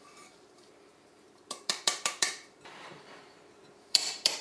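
A metal spoon clinking and scraping against a glass mixing bowl, working a crumbly flour, butter and cheddar mixture. There is a quick run of clinks about two seconds in and another shorter, brighter run near the end.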